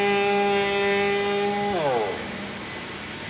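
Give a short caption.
UNICO TT milling machine's spindle running at speed with a steady, high machine whine as it cuts closed-cell foam.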